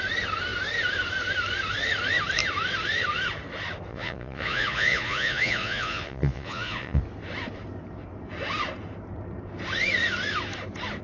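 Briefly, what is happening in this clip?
Trolling reel being cranked to bring in a hooked striped bass, its gears giving a wavering whine that rises and falls with each turn of the handle, with brief pauses.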